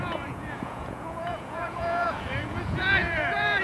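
Several people on and around a lacrosse field shouting indistinctly, their calls overlapping. The calls are loudest about three seconds in.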